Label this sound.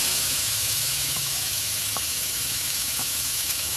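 grilling fish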